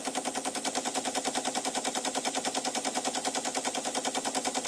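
Teletype ASR-33 paper-tape reader clattering steadily as it reads a punched tape back into the computer, at about ten characters a second.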